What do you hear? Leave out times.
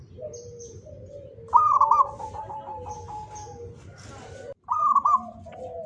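Zebra dove (perkutut) cooing.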